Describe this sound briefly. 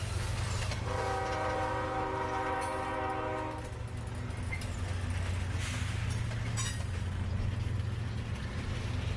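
CP ES44AC diesel locomotive leading a long intermodal freight past at speed: a steady low rumble of engines and rolling cars.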